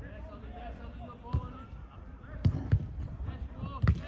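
A football being kicked on artificial turf: a thud about one and a half seconds in, then two louder thuds close together about three-quarters of the way through, with players' voices in the background.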